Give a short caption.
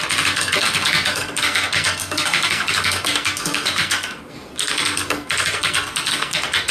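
Xenics StormX K5 mechanical keyboard being typed on fast and continuously, a dense stream of key clicks.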